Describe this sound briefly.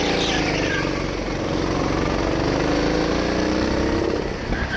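Go-kart engine heard onboard, running hard, its note climbing as the kart accelerates and dropping off when it slows, several times over.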